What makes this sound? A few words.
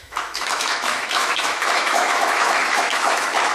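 applause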